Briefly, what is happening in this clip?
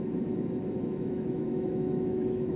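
A steady mechanical hum with one constant pitched tone over a low rumble, unchanging throughout.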